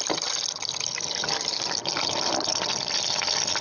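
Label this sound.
water tap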